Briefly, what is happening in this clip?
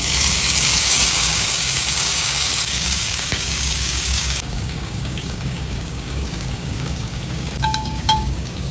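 Food frying in hot oil in a pan.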